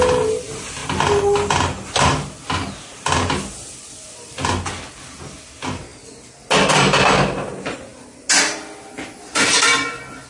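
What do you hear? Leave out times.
Perforated metal spatula scraping and pressing a paratha against an iron tawa in irregular strokes.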